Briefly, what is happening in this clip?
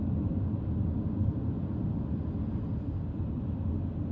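Steady low rumble of a car driving, tyre and engine noise heard from inside the cabin.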